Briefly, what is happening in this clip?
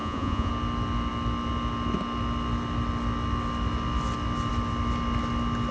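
Plastic hose reel cart being hand-cranked, winding a metal-jacketed garden hose onto its drum, with scattered small clicks and knocks.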